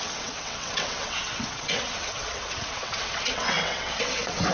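Mixed vegetables in broth sizzling in a cast-iron pan over charcoal, with a steady hiss. A wooden spatula stirs them, giving a few sharp knocks and scrapes against the pan.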